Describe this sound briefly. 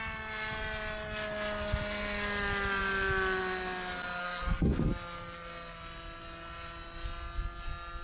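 Seagull Boomerang trainer RC plane's propeller drone as it flies past: it grows louder and rises slightly in pitch.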